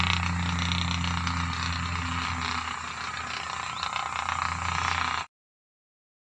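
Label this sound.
engine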